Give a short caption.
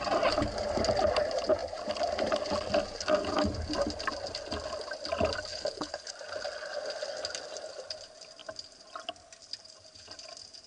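Water heard through a diver's underwater camera as a spearfisher swims up from the bottom.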